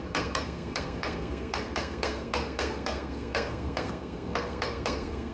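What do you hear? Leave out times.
Chalk writing on a chalkboard.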